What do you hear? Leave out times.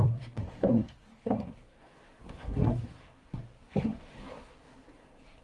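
Irregular wooden knocks and thuds of butternut squash and other produce being set down on wooden shelves in a small wood-lined cold cellar, with short pauses between placements.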